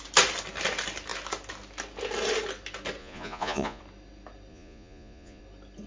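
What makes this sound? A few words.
snacks into jar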